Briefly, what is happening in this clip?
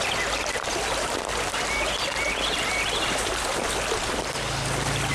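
Steady rushing of a nearby creek, with a few faint high chirps and a couple of soft clicks over it.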